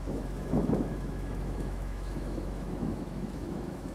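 Heavy rain pouring down with a low rumble of thunder, which swells loudest about a second in and then settles into steady rain.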